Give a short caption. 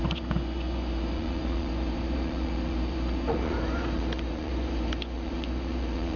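Large CNC horizontal machining center powered up and idling: a steady machine hum with a few light clicks.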